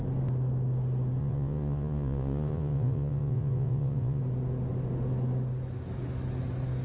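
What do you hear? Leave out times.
Cabin drone of a Dornier 228's twin turboprop engines and propellers in flight: a loud, steady low hum with a rumble beneath.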